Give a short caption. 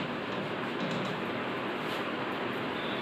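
Steady, fairly loud rushing background noise throughout.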